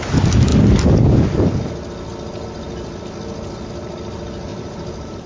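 Wind buffeting the microphone and handling knocks as a hand reaches for the camera. Then a quieter steady hum with a few held tones, fading out near the end.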